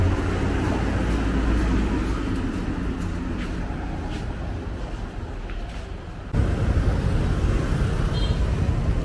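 Steady road-vehicle and traffic noise, heaviest in the low range; it eases gradually, then jumps abruptly louder about six and a half seconds in.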